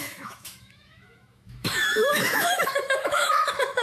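A person laughing, starting about two seconds in after a brief pause.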